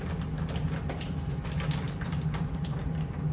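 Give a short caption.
Scattered light clicks and crinkles of shredded cheese being scooped from its plastic bag with a measuring cup, over a steady low hum.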